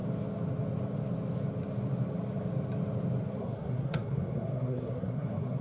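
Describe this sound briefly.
Steady low hum of running kitchen appliances by the cooktop, with a few light clicks of chopsticks and a metal strainer against the saucepan.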